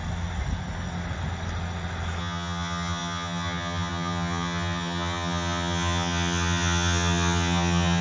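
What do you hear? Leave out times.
Kubota farm tractor's diesel engine running steadily under load while working a dry field, growing gradually louder.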